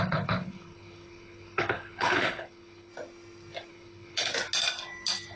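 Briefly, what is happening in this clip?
Water pouring and splashing into a stainless steel pot of vegetable soup being stirred with a wooden spoon.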